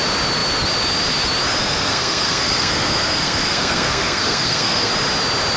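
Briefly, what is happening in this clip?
Motor and propeller of a radio-controlled model plane, heard from its onboard camera: a high steady whine over loud rushing wind and propeller noise on the microphone.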